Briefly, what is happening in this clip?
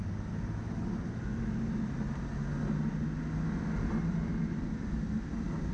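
A vehicle driving on a dirt road: the engine runs with a steady rumble of tyres over dirt and gravel.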